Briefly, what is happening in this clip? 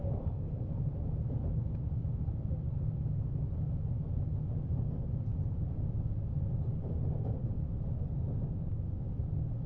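JR Kyushu 817 series electric multiple unit running at speed, heard inside the passenger car: a steady low rumble of wheels on rail.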